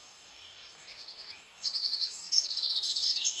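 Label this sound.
birds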